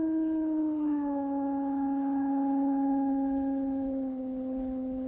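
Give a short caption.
Recorded howl of a single adult wolf played through an amplifier and horn loudspeaker, the artificial call of a wolf-howling survey meant to draw a reply from wolf packs.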